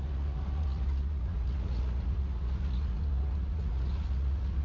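Steady low rumble of wind buffeting the microphone on a boat at sea, with the wash of water and waves underneath.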